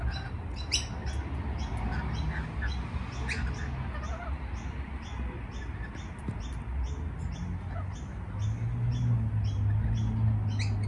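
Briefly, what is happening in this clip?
Lorikeets feeding, with brief chirps and a few sharp squawks.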